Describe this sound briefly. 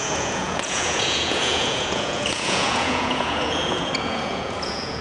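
Badminton rally: sharp racket hits on the shuttlecock and sneakers squeaking on the hardwood court, over a steady din of hall noise and distant voices.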